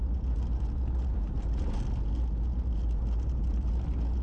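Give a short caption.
Ford F-150 Raptor pickup driving on a dirt road, heard from inside the cab: a steady low rumble of engine and tyres on the gravel.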